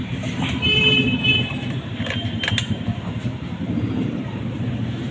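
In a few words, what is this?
vehicle horn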